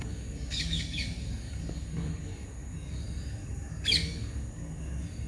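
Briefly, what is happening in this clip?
Wild birds calling.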